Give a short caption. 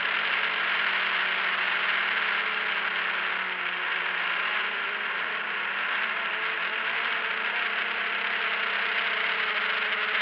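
A camera drone's electric motors and propellers whining steadily, picked up by the camera on board, with a strong airy hiss and a few tones that shift slightly in pitch.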